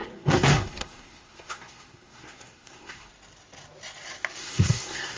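Handling noise from a smartphone being turned and gripped in the hands over a cork work mat: a dull knock about half a second in, faint taps and rubs of fingers on the glass and frame, and another knock near the end.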